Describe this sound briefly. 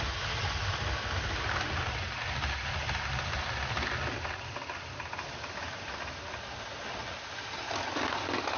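OO-gauge Hornby Class 37 model locomotive and its Bachmann Mk1 coaches running on the track: a steady hum and hissing rattle of motor and wheels on the rails.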